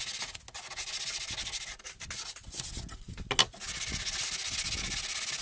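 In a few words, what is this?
hand saw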